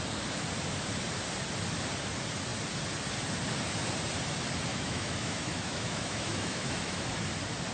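Steady, loud rushing noise of torrential rain and floodwater, an even wash with no distinct events.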